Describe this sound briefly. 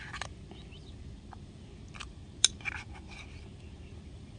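A metal spoon scraping and clinking against a tin can and a small metal camp pot, scooping canned chicken out of the can and stirring it into the pot, in irregular short bursts with a few sharp clinks.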